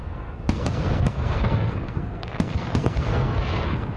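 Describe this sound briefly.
Aerial firework shells bursting in quick succession: deep booms and sharp cracks over a continuous rumble.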